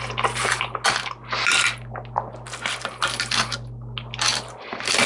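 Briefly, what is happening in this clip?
Metal knife and fork scraping and clinking against a ceramic plate while cutting up a fried breakfast, in irregular short strokes.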